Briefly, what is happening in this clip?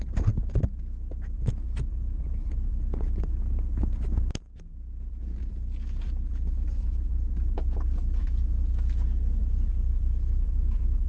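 A car engine idling steadily.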